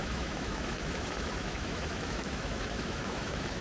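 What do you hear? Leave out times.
River swollen by heavy rain, its floodwater rushing steadily, with scattered small ticks of falling rain.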